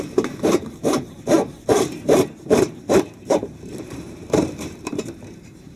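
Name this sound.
conduit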